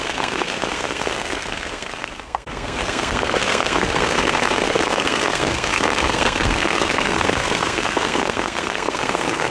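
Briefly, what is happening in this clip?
Heavy rain falling steadily, with many sharp individual drop hits.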